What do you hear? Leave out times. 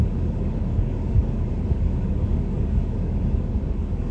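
Steady low rumble of wind on the microphone and idling vehicles, heard from a stopped truck, with a few sharp thumps.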